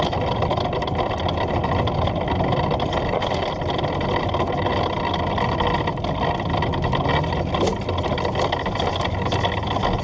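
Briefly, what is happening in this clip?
Wingless spec sprint car engine heard from the cockpit, running steadily at low revs.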